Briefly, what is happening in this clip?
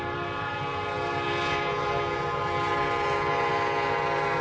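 Metra commuter locomotive's air horn sounding one long continuous chord, growing louder as the train approaches a car at the crossing.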